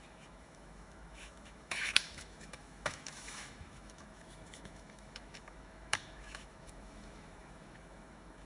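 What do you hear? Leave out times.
Plastic snap clips of an Acer Aspire E5-573G laptop's case clicking loose one after another as a plastic card is pried along the seam, with short scrapes of the card between the snaps.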